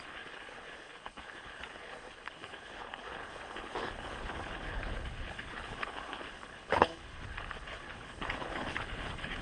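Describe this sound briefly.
Mountain bike rolling down a dirt singletrack: tyre noise on the dirt with a steady clatter of small rattles from the bike over rough ground.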